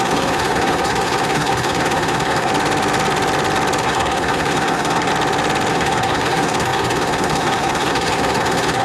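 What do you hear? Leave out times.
Steady mechanical whirr with a constant high hum and no pauses, the running sound of a film projector playing back silent home-movie footage.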